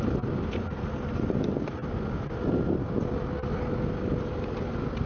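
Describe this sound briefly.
Wind buffeting the microphone in gusts, a heavy low rumble, with a faint steady hum of two tones underneath.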